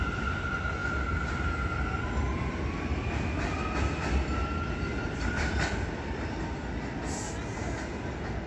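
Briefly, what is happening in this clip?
New York City R179 subway train pulling out and moving away on elevated track.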